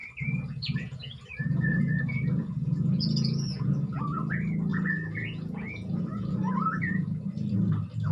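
White-rumped shama singing while in molt: a run of varied whistled phrases with quick sliding notes. A low rumble runs underneath.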